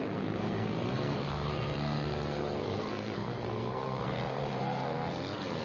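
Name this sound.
motorcycle engine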